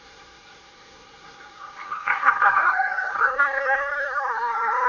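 Several wild canids howling together: after about two seconds of quieter background, warbling yips break out, then settle into long, overlapping howls at several pitches that slide slowly downward.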